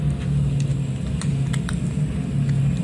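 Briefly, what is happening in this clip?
A kitten crunching dry kibble: small sharp irregular clicks, over a steady low hum.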